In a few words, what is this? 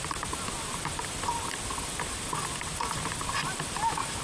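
tennis ball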